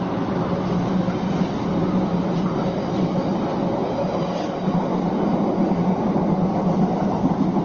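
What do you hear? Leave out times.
Diesel freight locomotive passing close, hauling a container train. Its engine drones steadily and grows louder as it comes by.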